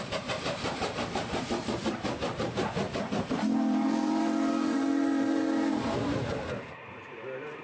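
Steam locomotive sound for a Reading T1 4-8-4: fast, even exhaust chuffs at about six beats a second, then a multi-tone chime whistle blown for about two and a half seconds about halfway through. Near the end the sound drops off abruptly to a much quieter background.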